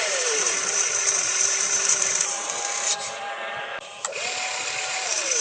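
Radio-controlled hobby excavator's small electric motors and gearboxes whining as it slews and moves its boom and bucket. The pitch rises and falls with each movement, once near the start and again about two-thirds of the way through.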